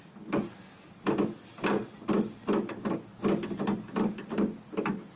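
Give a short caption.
Hand ratchet wrench clicking in short, irregular runs as it tightens the nuts that hold a tailgate handle.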